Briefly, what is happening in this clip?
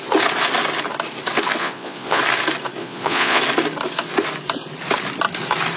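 Plastic-wrapped packs of tissues and wipes crinkling and rustling as they are handled and stacked on a shelf, with many small taps and clicks.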